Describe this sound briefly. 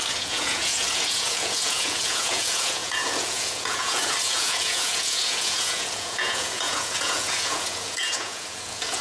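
Onions and ground spices sizzling in hot oil in a large metal pot.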